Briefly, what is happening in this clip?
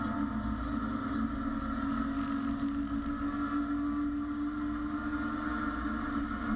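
BMW E30 race car's engine running hard at high revs under load, heard from inside the cockpit. The pitch holds fairly steady through a corner.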